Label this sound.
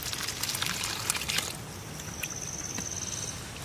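pouring soup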